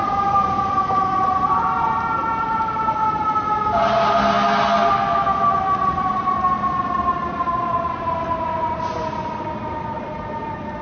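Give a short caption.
Siren of a fire engine (a 2013 Seagrave Marauder II pumper) sounding as it drives away.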